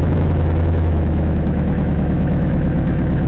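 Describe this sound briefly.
Mercedes G-wagen's engine running at low speed as the vehicle creeps along, heard loud and close from beneath the chassis.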